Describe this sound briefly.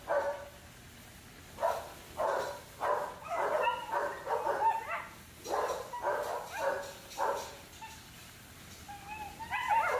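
A litter of German shepherd puppies yapping, short high barks in quick runs with short pauses between.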